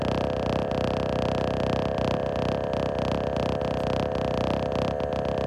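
Portable air compressor, powered from the vehicle, running steadily with a loud, even hum while it inflates a freshly patched tire through its air hose.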